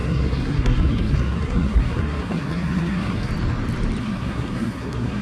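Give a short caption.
Outdoor ambience: a low, steady rumble with a few faint, high, gliding bird calls.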